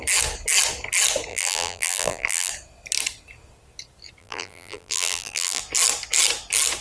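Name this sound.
ratchet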